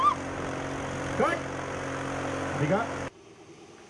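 A steady, low engine-like hum carries through, with several short high cries in a woman's voice over it, the loudest just at the start. The hum cuts off suddenly a little over three seconds in.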